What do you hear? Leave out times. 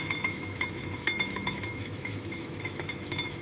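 Wire whisk beating spiced curd in a glass bowl, its wires clicking and scraping against the glass in a quick, irregular run of light clicks.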